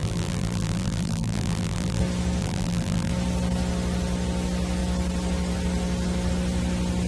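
VHS tape playback noise: a steady hiss of static with a low electrical hum under it.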